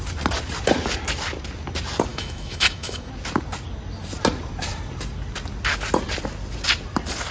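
Tennis rally on a clay court: a string of sharp racket-on-ball strikes every second or so, the loudest about half a second in, with fainter hits and ball bounces from the far end. Footsteps and sliding on the clay run between the hits.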